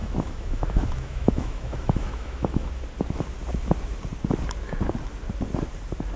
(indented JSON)
{
  "title": "Fuggerstraße, Augsburg, Deutschland - winter speaks königsplatz augsburg",
  "date": "2021-01-17 20:40:00",
  "description": "This recording is from Sunday evening, January 17, shortly before 9 p.m., the closing time of the lockdown crossing the Königsplatz in Augsburg in dense snowfall and about 5-10 cm of wet snow on the ground.",
  "latitude": "48.37",
  "longitude": "10.89",
  "altitude": "494",
  "timezone": "Europe/Berlin"
}